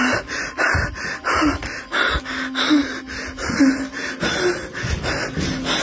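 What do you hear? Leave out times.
A man breathing hard in quick, panicked gasps, one breath after another.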